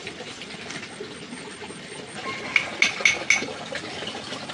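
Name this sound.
knocking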